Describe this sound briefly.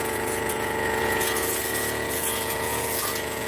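Backpack brush cutter running at high speed while its blade cuts through thick, dry cogon grass, with crackles and clicks as stems are struck.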